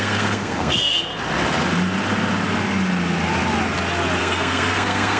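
Diesel engines of a Komatsu WA100 wheel loader and a heavy tanker truck running hard under load as the loader pushes the mired tanker through mud, with the engine note rising about two seconds in. A brief high-pitched squeal or toot cuts through about a second in.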